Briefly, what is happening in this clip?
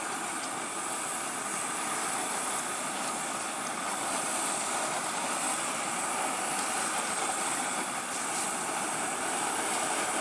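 Steady hiss of a gas stove burner running under a pot of simmering curry.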